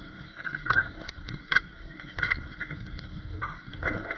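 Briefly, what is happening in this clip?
Underwater sound heard through a GoPro's waterproof housing: a low rumble of moving water with frequent irregular clicks and crackles.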